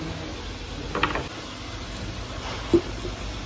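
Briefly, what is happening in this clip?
Hand tools and a car AC compressor clinking and knocking against a workbench as the compressor is handled for disassembly.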